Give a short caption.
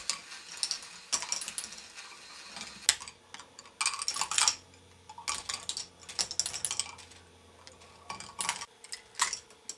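K'nex ball machine running: plastic balls clicking and rattling along the tracks and lifts in uneven clusters of rapid clicks, over a faint steady hum.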